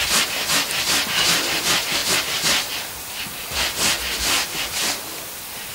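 Palms rolling wool strands back and forth on a coarse terry towel to felt them into dreadlocks: faint, rhythmic rubbing strokes, about three a second, that stop about four and a half seconds in.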